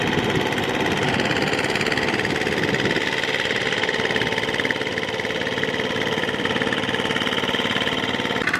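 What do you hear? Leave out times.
Single-cylinder diesel engine of a two-wheel walking tractor running steadily under load, with a knocking beat.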